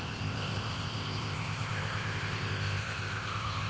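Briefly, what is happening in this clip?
BharatBenz 3723R heavy truck's diesel engine running at idle, a steady low hum.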